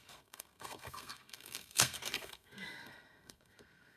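Paper and cardboard rustling as a card sleeve is pulled off a disc-bound paper planner, with one sharp, loud crackle about two seconds in.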